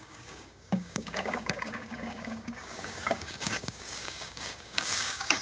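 Sugar syrup sloshing in a plastic bucket as it is carried, with several knocks and clatters of the bucket. A steady low hum runs for about two seconds starting about a second in.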